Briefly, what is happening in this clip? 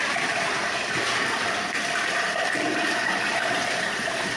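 Water sloshing and splashing in a plastic basin as chunks of raw meat are handled in it, over a steady rushing water-like noise, with a few faint short splashes.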